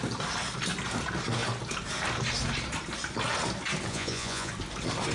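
Several Staffordshire bull terrier puppies licking and lapping at a stainless steel food bowl, a busy run of irregular wet smacks and licks.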